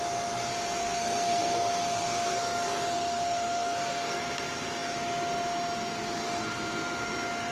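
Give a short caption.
Shark upright vacuum cleaner running steadily while pushed over carpet, a whine holding one steady pitch over the rush of air.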